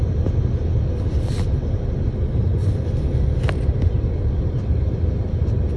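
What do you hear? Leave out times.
Steady low rumble inside a car, with a few faint clicks scattered through it.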